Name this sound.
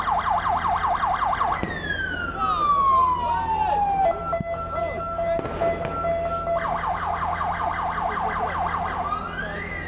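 siren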